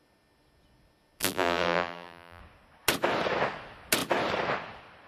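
Three shots from a Chinese Type 56 SKS semi-automatic rifle in 7.62x39, the first about a second in and the next two closer together, each followed by a long fading echo.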